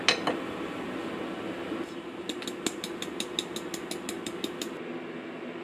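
A sharp clink of something set on a plate, then a small sieve tapped lightly and quickly, about seven taps a second for a couple of seconds, dusting powdered sugar over French toast.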